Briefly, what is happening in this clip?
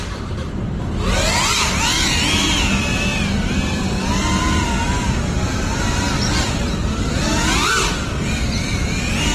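GEPRC CineLog 35 cinewhoop's brushless motors and ducted propellers whining.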